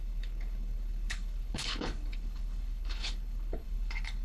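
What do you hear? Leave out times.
Metal antenna connectors and adapters clicking and scraping as they are twisted on and off an SWR meter while one antenna is swapped for another. There are a handful of short, sharp clicks.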